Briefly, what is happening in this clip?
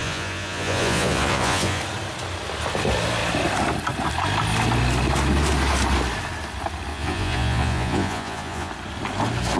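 2022 Ford Maverick FX4 pickup's engine running low and steady.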